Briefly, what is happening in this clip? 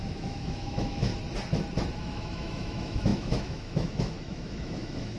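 Local electric train pulling out along the platform.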